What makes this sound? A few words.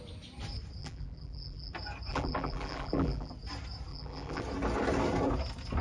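chirping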